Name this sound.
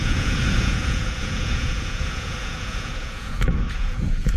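skis on snow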